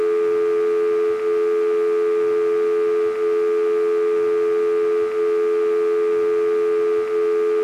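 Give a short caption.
Steady two-note telephone line tone, like the dial tone left on a line after a call hangs up.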